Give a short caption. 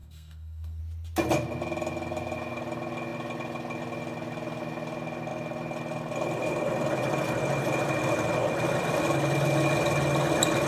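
Twist drill in a Millrite mill's spindle cutting through quarter-inch mild steel under a steady plunge with no pecking.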